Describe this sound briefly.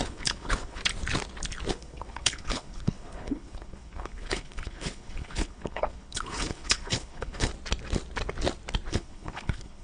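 Close-miked chewing and crunching of mulhoe, Korean cold raw-fish soup with sliced pear, vegetables and somen noodles, many small crunches in a row.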